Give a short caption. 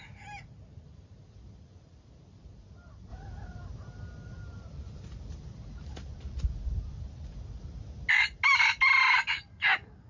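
Red junglefowl rooster crowing.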